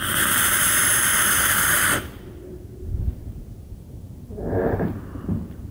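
A vaper taking a long draw of about two seconds through a rebuildable dripping atomizer on a mechanical mod: a steady hiss of air through the atomizer that stops suddenly. About four and a half seconds in comes a softer breathy exhale of the vapor.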